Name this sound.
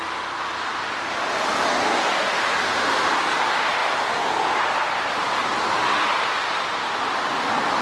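jet engine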